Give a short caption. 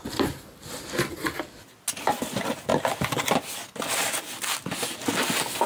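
Packing tape on a cardboard box being cut open, the cardboard flaps pulled back with sharp clicks.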